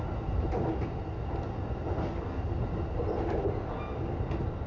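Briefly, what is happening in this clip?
JR East E233 series electric commuter train running at speed, heard from the driver's cab: a steady rumble and hum, with irregular clacks of the wheels over rail joints.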